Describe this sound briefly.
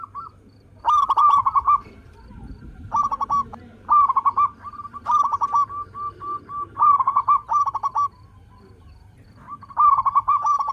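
Zebra dove (perkutut) cooing: short phrases of rapid staccato coos, repeated one after another with brief pauses between them.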